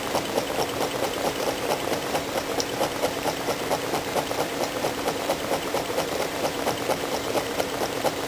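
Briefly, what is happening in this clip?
Small homemade Stirling engine running, its crank and linkage ticking in a fast, even rhythm over a steady low hum.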